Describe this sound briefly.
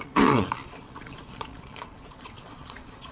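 Close-miked chewing of a mouthful of dumpling and instant noodles, with scattered irregular wet mouth clicks and smacks.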